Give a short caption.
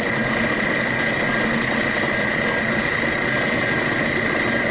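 Milling machine spindle switching on suddenly and running steadily with a constant high whine as it drills the guide hole in an AR-15 lower receiver.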